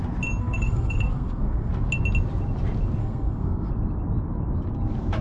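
Small bell on a dog's collar tinkling in short clusters of light rings as the dog moves, over a steady low rumble.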